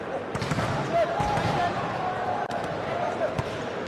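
Several sharp thuds of a volleyball being hit and bouncing on the court, under a steady background of crowd voices, one voice drawn out through the middle.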